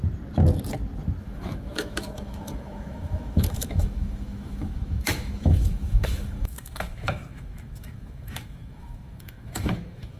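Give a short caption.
Flat-blade screwdriver prying the crimp tabs and plastic end tank off an old car radiator: irregular metal clicks, scrapes and knocks.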